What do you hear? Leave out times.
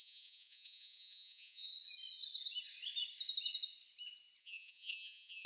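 Songbirds singing in a continuous chorus of high chirps and fast trills, several phrases overlapping, with no lower sound beneath them.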